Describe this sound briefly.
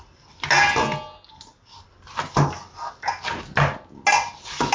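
Hands kneading a stiff dough in a stainless steel bowl: irregular knocks and thumps as the dough is pressed and the bowl shifts, several with a short metallic ring from the bowl.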